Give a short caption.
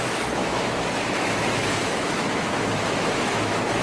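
Surf and waves breaking, with wind buffeting the microphone.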